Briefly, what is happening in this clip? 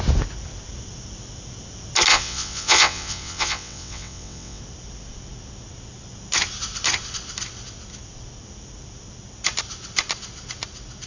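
Vintage manual typewriter.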